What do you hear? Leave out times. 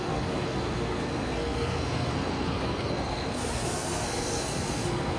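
City bus driving past at close range, its engine running under steady road noise.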